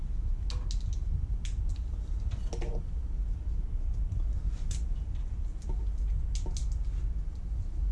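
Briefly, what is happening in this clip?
Hands pulling and working old plastic split loom and tape off a wire bundle, giving irregular small clicks and crackles, over a steady low rumble.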